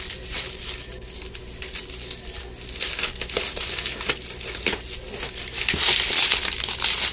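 Bubble wrap crinkling and rustling as it is cut with scissors and pulled off a boxed motorcycle cylinder block. Scattered small clicks throughout, and a louder burst of crinkling about five and a half seconds in.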